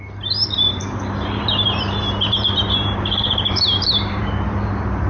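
A small songbird singing a string of quick, high chirps and trills that stops about four seconds in, over a steady low hum.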